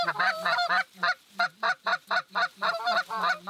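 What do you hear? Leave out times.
Loud Canada goose calling blown on hand-held goose calls: a string of honks and clucks.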